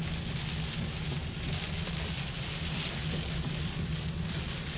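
Rain on a moving car, heard from inside the cabin: a steady hiss of rain and wet-road tyre spray over a steady low rumble of the car driving.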